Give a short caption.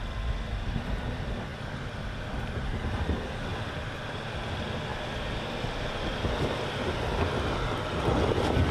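Land Rover Discovery's engine working under load as it crawls up a steep, loose rocky climb, with tyres crunching and scrabbling over rock and gravel.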